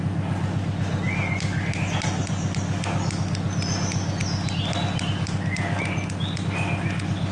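Irregular sharp clicks and snaps from tapping a 12-volt battery jumper wire onto a motorcycle ignition coil's signal wire, firing the coil so the plug sparks. The CDI is bypassed. The loudest snaps come about a second in and near the end. Birds chirp briefly in the background over a steady low hum.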